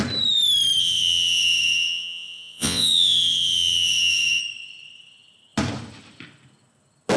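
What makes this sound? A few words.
fireworks cake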